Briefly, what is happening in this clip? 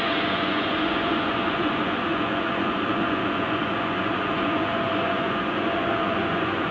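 Steady factory machinery noise: a constant hiss and hum with a steady mid-pitched tone.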